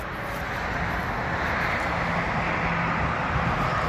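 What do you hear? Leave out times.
Distant engine noise.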